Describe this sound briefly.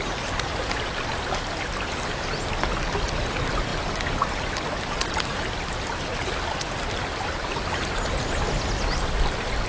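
Steady flowing and trickling water, like a fountain pouring into a bath pool, with scattered small drips and splashes.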